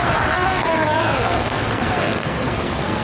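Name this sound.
vehicle engine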